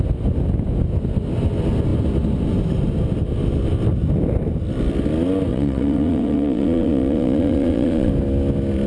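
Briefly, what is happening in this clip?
KTM 125 SX two-stroke dirt bike engine running hard under a rider.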